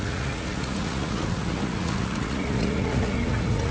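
Small boat's motor running steadily with a constant low hum, with wind noise on the microphone.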